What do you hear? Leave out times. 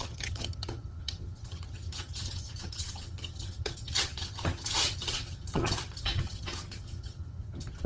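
Hockey card pack wrappers crinkling and trading cards rustling as they are handled and flipped through, in irregular bursts.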